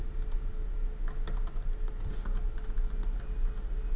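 Computer keyboard typing: irregular keystroke clicks in short runs, over a faint steady hum.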